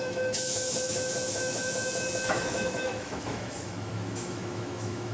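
MTR M-Train doors closing: a steady high door-warning tone sounds for about three seconds while a loud hiss runs beneath it, ending in a sharp knock as the doors shut. A steady low hum of the standing train follows.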